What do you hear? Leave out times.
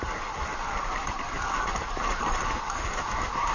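Haibike SDURO electric mountain bike rolling fast downhill over dirt and loose gravel: steady tyre noise on the trail with many small rattles and knocks from the bike over the bumps, and low rumble of wind on the microphone.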